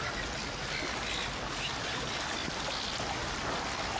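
Water sloshing and lapping against a boat's hull, with one short sharp tick a little under three seconds in.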